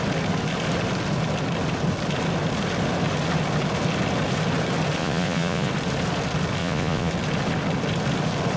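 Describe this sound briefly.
Heavy rain pelting a car's roof and windows, heard from inside the cabin, with a steady low hum from the car's idling engine underneath.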